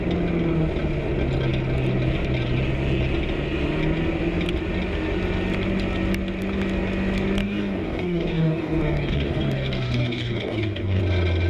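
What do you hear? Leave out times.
An unlimited banger racing car's engine heard from inside the stripped cabin, running hard.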